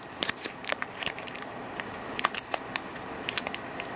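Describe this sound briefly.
Foil wrapper of a Pokémon TCG booster pack crinkling and crackling in the hands, with many irregular sharp crackles.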